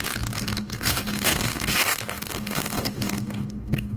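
Foil trading-card pack wrapper crinkling and tearing as the pack is ripped open: a dense crackle for about three and a half seconds that then dies down to a few faint rustles.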